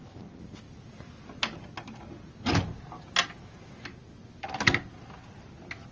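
Irregular clicks and knocks from handling and moving about with a handheld camera, a few sharp ones spread out, the loudest in a short cluster about four and a half seconds in.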